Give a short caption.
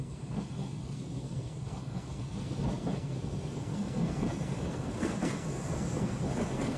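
A JR 381 series limited express electric train passes close by and runs away, its wheels clacking over the rail joints.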